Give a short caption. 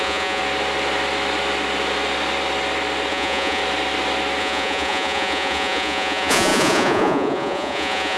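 Air pump running steadily as it forces air through a hose into a Nike soccer ball.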